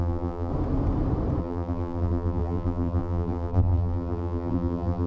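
Steady low rumble of road and engine noise inside a 2020 Toyota RAV4's cabin as it cruises on a highway, its 2.5-litre engine running at light load, with a slight bump about three and a half seconds in.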